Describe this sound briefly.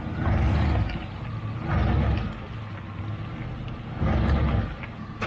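Chevy G20 camper van's engine running as the van manoeuvres on a gravel road, swelling and easing in four surges over a steady rumble.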